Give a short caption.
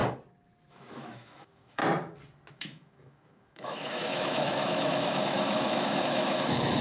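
A few short sharp knocks and rustles.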